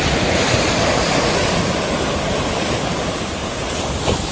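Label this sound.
ocean waves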